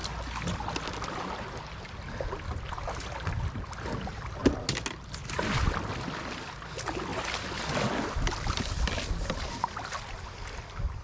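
Kayaks on a shallow river: water splashing and sloshing against the hulls and paddles, with a few sharp knocks, the loudest about four seconds in. Wind rumbles on the microphone throughout.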